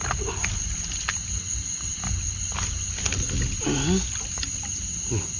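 Steady high-pitched insect chorus with scattered clicks and rustles, and a brief wavering voice-like sound about three and a half seconds in.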